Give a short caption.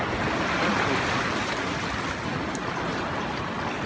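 Small sea waves washing against a rocky shore.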